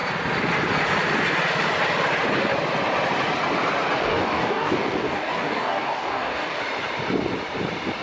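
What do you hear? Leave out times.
Steam locomotive and a rake of heritage passenger carriages rolling past, wheels clattering over the rail joints with irregular knocks.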